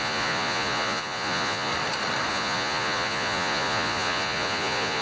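Heavy rain, with runoff pouring off a roof edge and splashing down: a steady, dense hiss of falling water.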